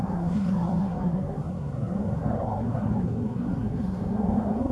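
Helicopter flying overhead, its engine and rotor making a steady low drone with a fast pulsing beat.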